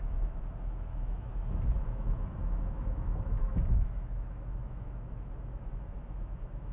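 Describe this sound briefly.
Steady road and engine rumble heard from inside a car cruising on a highway.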